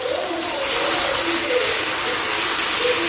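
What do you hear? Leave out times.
Green gram (pesarattu) dosa batter sizzling on a hot nonstick tawa as it is poured and spread in a spiral with a ladle.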